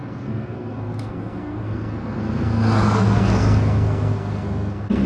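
Race car engines running past, two loud passes, each with its pitch falling as the car goes by; the second cuts in suddenly about four and a half seconds in.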